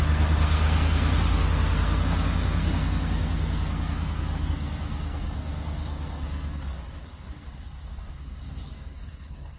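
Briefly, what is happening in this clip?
Pickup truck driving over a gravel driveway: engine rumble with tyres crunching on the gravel, growing louder as it approaches.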